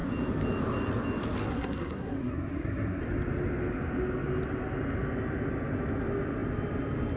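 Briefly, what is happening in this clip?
Boeing 777-300ER's twin GE90-115B turbofan engines heard from afar as a steady low rumble.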